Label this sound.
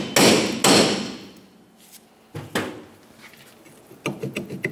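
brake drum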